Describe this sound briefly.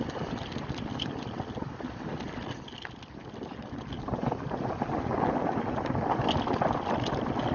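Mountain bike rolling over a dirt trail.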